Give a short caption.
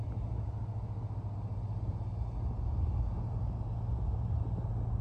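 Steady low rumble of cars cruising at road speed, engine, exhaust and tyre noise together, with a Mk3 Toyota Supra running alongside. The level swells slightly now and then but there is no sharp revving.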